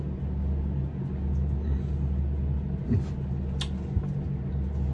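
Room tone: a steady low hum, with a couple of faint clicks about three and four seconds in.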